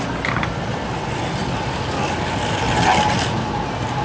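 Electric slot car motors whirring on a raceway track: a steady whine over a rushing noise, swelling briefly about three seconds in.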